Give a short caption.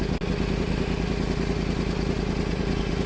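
Yamaha R1's inline-four engine idling steadily at a standstill.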